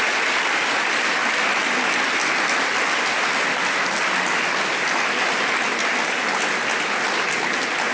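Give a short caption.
An audience applauding.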